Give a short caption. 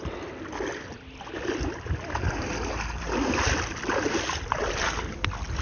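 Legs wading through shallow river water, splashing with each step as a person walks out of the river.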